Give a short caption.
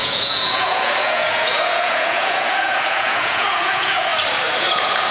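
Basketball being dribbled on a hardwood gym floor during a game, over a continuous hubbub of indistinct voices from players and spectators.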